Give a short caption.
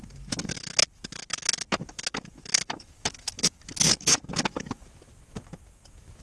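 Metal parts of a JATCO JR403E automatic transmission being handled and pulled apart on a steel workbench: irregular clanks, clicks and scrapes of metal on metal.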